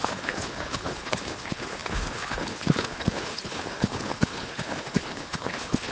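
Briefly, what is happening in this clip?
Running footsteps on a dirt and dead-leaf mountain trail: a steady rhythm of footfalls through the whole stretch, heard from a camera carried by a runner.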